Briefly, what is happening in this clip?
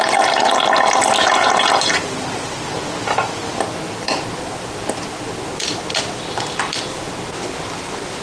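Water from a miniature kitchen faucet running in a thin stream over blueberries in a small plastic scoop and spattering into a stainless steel sink. The flow gets heavier.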